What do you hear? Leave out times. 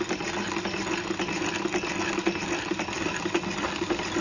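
Home-built model V8 electromagnetic coil engine running steadily: a fast, even mechanical clatter with a steady hum underneath.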